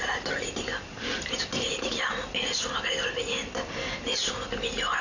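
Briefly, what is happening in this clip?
A woman whispering in Italian, with many crisp, hissing 's' sounds.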